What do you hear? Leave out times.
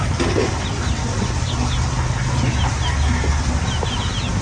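Chickens clucking, with many short, high chirps repeating throughout over a steady low hum.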